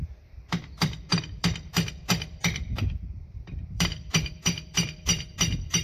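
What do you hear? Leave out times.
Hammer blows ringing on a steel chisel driven into the seam of a tractor's cast axle hub housing to split its two halves apart.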